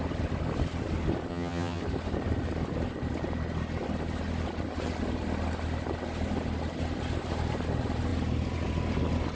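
An inflatable dinghy's outboard motor running steadily under way, with wind buffeting the microphone and water rushing along the hull.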